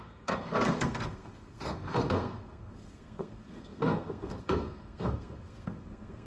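Irregular knocks and clunks, several in quick clusters, as a bent metal tube is worked into place in a tube frame.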